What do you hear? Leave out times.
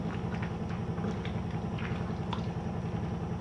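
Wooden spatula stirring chicken pieces in a wet curry gravy in a stainless steel pot: soft squelching with scattered light knocks against the pot, over a steady low hum.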